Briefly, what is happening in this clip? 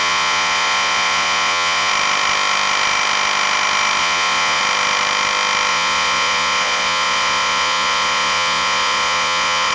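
Oil-drained hermetic refrigerant compressor motor under power with its Clixon overload and thermal switch overridden, giving a loud, steady electrical hum and buzz that holds unchanged throughout. It is being run deliberately to burn out its windings.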